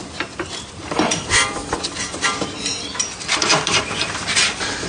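A few faint metallic clinks and knocks as a Mercedes W164's front sway bar link is worked into its mount by hand.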